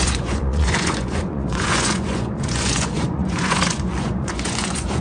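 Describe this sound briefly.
Hands working slime.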